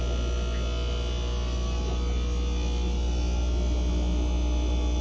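Steady low electrical hum of aquarium pumps and filters running, unchanging throughout.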